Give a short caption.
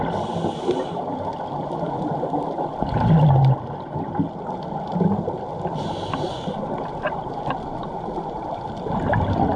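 Scuba diver breathing through a regulator underwater, heard over a dense, muffled rumble of water.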